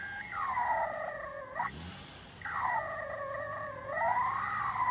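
Rubber chickens taped into a Nissan 350Z's exhaust pipe squealing in the exhaust flow: a long wailing squeal that slides up and down in pitch, breaks off about halfway through with a short low thump, and starts again.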